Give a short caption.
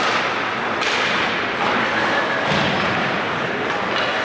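A few sharp thuds, about four, over a steady noisy background in a large hall.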